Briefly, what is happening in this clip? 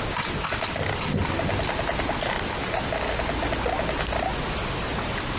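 Grey lop-eared rabbit eating a whole red apple.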